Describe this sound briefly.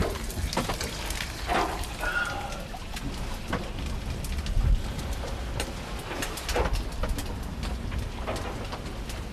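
Wind buffeting the microphone in a sailing yacht's cockpit at sea, with scattered clicks and knocks from the boat's gear.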